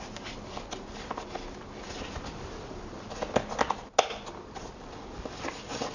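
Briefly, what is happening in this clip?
Hands handling a nylon fabric bag while hooking a shoulder strap's small metal snap hook onto its webbing loops: fabric rustling with scattered small clicks of the metal clip.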